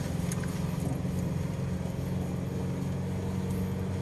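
A vehicle's engine and tyres drone steadily, heard from inside the cabin while it drives along a rough dirt track. A couple of faint clicks come just after the start.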